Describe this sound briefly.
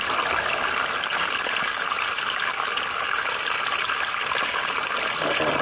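Shallow water trickling and running over mud and mineral crust, steady.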